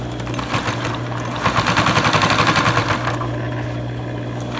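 Singer 300W101 industrial double-chainstitch sewing machine stitching at speed in two runs of fast, even clatter: one starting about one and a half seconds in and lasting about a second and a half, another starting near the end. A steady hum runs underneath.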